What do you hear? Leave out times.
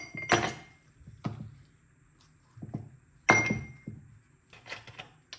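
Ice cubes clinking and knocking into a drinking glass as they are tipped out of a silicone tray.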